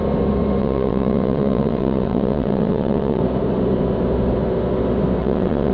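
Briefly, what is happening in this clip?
Motorcycle engine running at road speed, heard from on board over a steady rush of wind.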